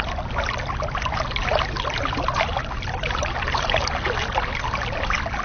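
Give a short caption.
Running water trickling and splashing steadily, like a small stream.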